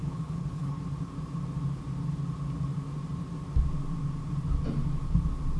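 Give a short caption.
A steady low hum, with a few deep thumps coming at irregular intervals.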